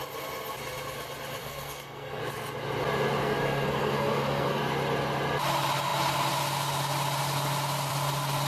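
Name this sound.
disc sander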